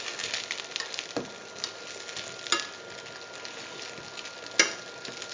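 Slices of napkin dumpling frying in a pan with a low, steady sizzle, while metal tongs turn them over, clicking sharply against the pan three times; the loudest click comes near the end.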